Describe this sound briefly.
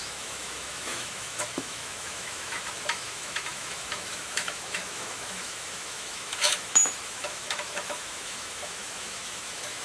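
Long-handled socket wrench working the bolts on the crankcase of an 1115 single-cylinder diesel engine: scattered metallic clicks and clinks of the tool on metal, coming in several irregular bunches.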